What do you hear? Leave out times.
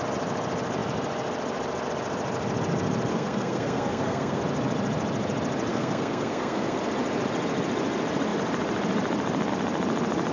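Helicopter engine and rotor drone heard from aboard the helicopter, loud and steady.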